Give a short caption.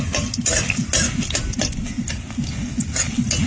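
A metal cooking utensil knocking and scraping against a pan of boondi frying in oil.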